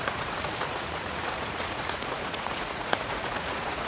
Hiddenseer Str., Berlin, Germany - Autumn rain falls onto knotweed leaves in the Hinterhof
Steady rainfall recorded with the microphones on the ground sheltered under Japanese knotweed leaves. Two year ago there was a cherry tree is this Hinterhof. It provided much tasty fruit. Sadly it began to lean over and was cut down; almost the only act of gardening that has ever happened here. Now Japanese knotweed has taken over. Such an invasive plant.